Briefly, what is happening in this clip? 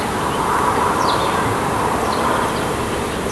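Insect buzzing, a faint wavering hum, with a few short high chirps now and then.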